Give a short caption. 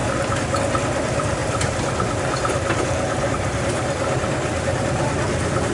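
Street-side ambience: a motorbike engine idling close by under the chatter of people at the tables.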